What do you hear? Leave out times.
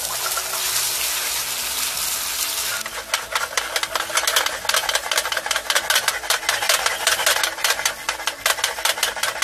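Beaten egg poured into a hot oiled frying pan hits with a sudden loud sizzle that settles into a steady, slowly fading sizzle.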